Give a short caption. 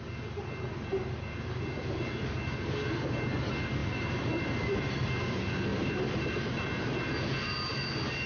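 A train of empty coal hopper cars rolling past: steady wheel rumble and clatter on the rails, with thin high squeals from the wheels.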